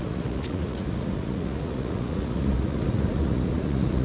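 Steady low rumble of wind on the microphone and ocean surf, with a few sharp clicks in the first second.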